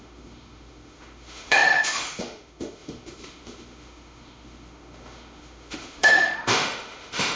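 Metal baseball bat hitting a baseball twice, about four and a half seconds apart, each a sharp ping with a short ring. Each hit is followed within a second by smaller knocks and thuds.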